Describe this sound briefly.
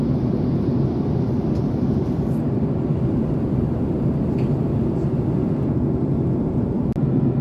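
Steady low drone of engine and airflow noise inside the cabin of a Boeing 767-400ER at cruise, with a faint steady hum above it.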